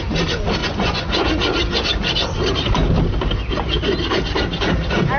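Portable gas grill's cooking grate being scraped clean of stuck-on residue, a quick run of rasping strokes with one louder knock about two and a half seconds in.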